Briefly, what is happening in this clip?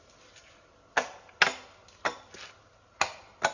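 Wooden poles and logs knocking sharply, one knock at a time at irregular intervals.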